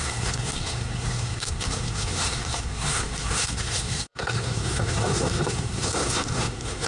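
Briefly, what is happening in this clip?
Bamboo being split and handled by hand: irregular sharp cracks and snaps, some much louder than others, with rustling between them.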